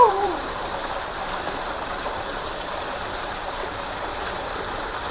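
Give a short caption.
Steady gushing and splashing of water pouring from a pipe outlet into a concrete tank full of water.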